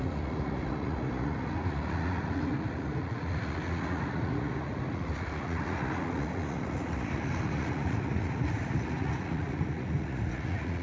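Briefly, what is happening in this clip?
Alaska Railroad freight train of tank cars, flatcars and hopper cars rolling steadily past, its wheels running on the rails in a continuous even rumble.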